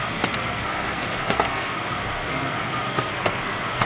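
Computer keyboard typing: a dozen or so short key clicks in quick, uneven succession over a steady background hiss.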